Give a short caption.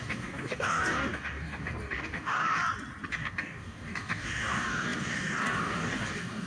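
Feral pigeons cooing at close range.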